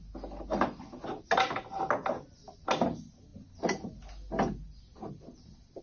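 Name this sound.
wood knocks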